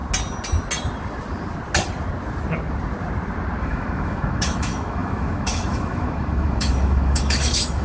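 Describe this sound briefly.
Steel longswords clashing during sparring: scattered sharp metallic clinks and knocks.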